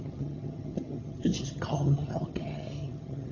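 A faint, low voice speaking or whispering briefly in the middle, after a single click about half a second in.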